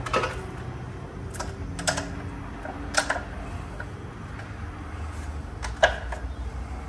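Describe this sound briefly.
Metal tools clinking and knocking on metal over a steady low hum.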